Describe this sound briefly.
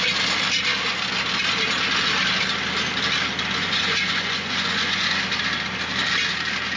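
A John Deere tractor's engine running steadily under load as it pulls a chisel plow across a field.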